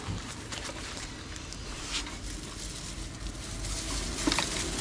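Steady low rumble with wind noise on the microphone and a few faint knocks, growing a little louder near the end.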